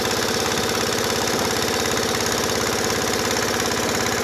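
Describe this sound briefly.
Engine of a wooden pompong motorboat running steadily while the boat is under way.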